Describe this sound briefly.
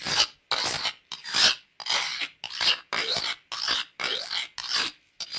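A knife being sharpened.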